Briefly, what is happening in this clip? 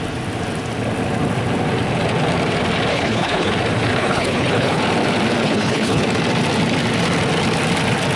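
High-pressure water jets of a PDQ ProTouch automatic car wash spraying against a pickup truck, heard from inside the cab as a loud, steady rush.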